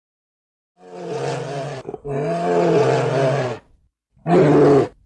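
Bear growling: four rough, low growls in a row after a second of silence, the second the longest and the third the loudest.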